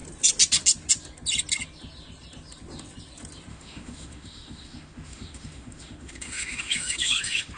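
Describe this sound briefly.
A flock of budgerigars chattering and warbling, a dense run of high chirps.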